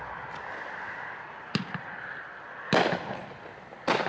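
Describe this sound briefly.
Hot Shot "Eternity" 500-gram multi-shot fireworks cake firing shot after shot.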